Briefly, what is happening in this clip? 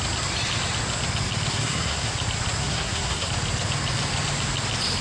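Forest ambience.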